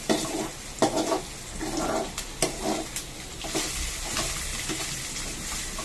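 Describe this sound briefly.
Chopped vegetables frying in a metal kadai with a steady faint sizzle, while a spatula stirs them, scraping and tapping irregularly against the pan.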